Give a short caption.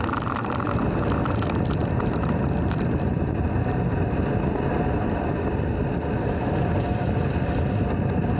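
Wind rushing over the microphone and rumbling road noise from a ride.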